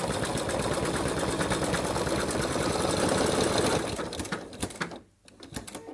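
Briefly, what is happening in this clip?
Sewing machine stitching at speed, its needle going up and down in a fast, even rattle.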